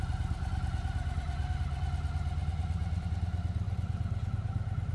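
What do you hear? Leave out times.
2016 Victory Magnum's 106-cubic-inch V-twin engine idling steadily.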